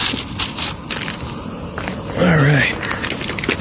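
Plastic food-ration wrappers crinkling as they are handled, a string of small sharp crackles. A short wordless voice sound comes about two and a half seconds in.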